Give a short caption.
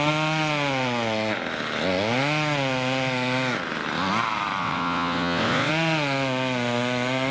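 Two-stroke chainsaw cutting through ice, its engine note rising and falling continually as the chain works in the cut.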